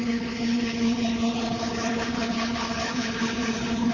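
SBB Re 460 electric locomotive standing close by, giving off a steady, loud electrical drone: one low pitch with a stack of evenly spaced overtones over a hiss of fans, holding level without rising or falling.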